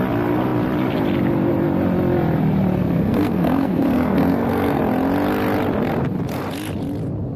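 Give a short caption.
Suzuki LTR 450 quad's single-cylinder four-stroke engine under hard riding, its pitch rising and falling repeatedly as the throttle is opened and closed.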